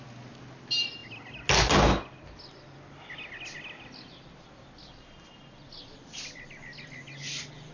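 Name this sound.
door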